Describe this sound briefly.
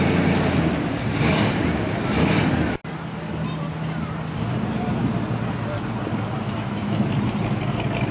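Classic cars driving slowly past one after another, their engines running at low speed and swelling as each one comes near.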